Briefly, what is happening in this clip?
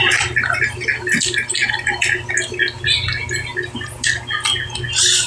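Children eating rice with their hands: faint, irregular small clicks and smacks from chewing and from fingers picking at food on the plates, over a low steady hum.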